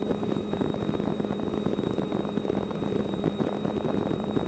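Light aircraft's piston engine and propeller droning steadily in cruise flight, heard inside the cockpit, with an even hum at a constant pitch.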